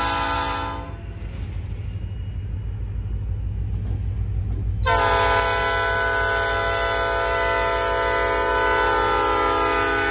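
Norfolk Southern 3021's Nathan P5 five-chime air horn blowing for a crossing: one blast cuts off about 1 seconds in, and a second long blast starts about 5 seconds in and holds, dipping slightly in pitch as the locomotive passes near the end. The diesel engine's low rumble runs underneath throughout.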